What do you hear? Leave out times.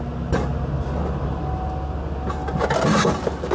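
Hydraulic concrete crusher jaws on an excavator biting into a concrete block.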